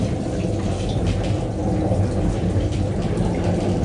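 Shower in a small train bathroom, turned on and running: water sprays from a fixed shower head and splashes on the tiled wall and floor with a steady, even hiss, the water pressure consistent.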